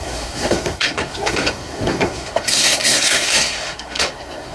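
Scattered light clicks and knocks with a burst of rustling about two and a half seconds in, from someone rummaging off to the side for coins, over a faint steady whine.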